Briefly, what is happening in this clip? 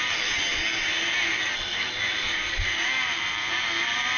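Onboard sound of a small two-stroke racing motorcycle, its engine revving up and down and its pitch rising and falling through corners and gear changes, with other bikes running close by and wind buffeting the microphone.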